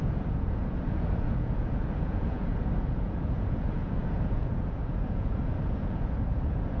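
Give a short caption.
Steady cab noise of a Mercedes-Benz Actros L 1848 truck cruising at about 80 km/h. The straight-six diesel drones evenly under tyre and road noise.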